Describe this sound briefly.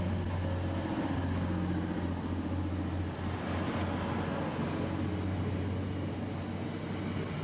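TransPennine Express Class 185 Desiro diesel multiple unit running past close by, with a steady diesel engine drone and wheel-on-rail rumble.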